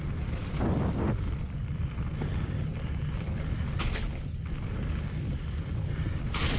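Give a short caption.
Wind buffeting the camera microphone on a fast mountain-bike descent, over the steady rumble of tyres rolling on a wet gravel trail.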